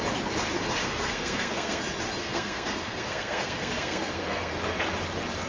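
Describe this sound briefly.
Freight train cars rolling past.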